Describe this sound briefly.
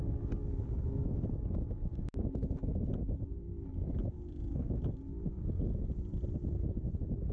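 A boat's motor running under way, with heavy wind buffeting on the microphone.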